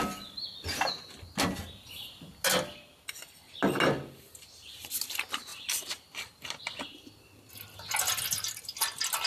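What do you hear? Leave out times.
Water poured from a bottle into a small camp kettle, amid clicks and knocks of the kettle and lid being handled.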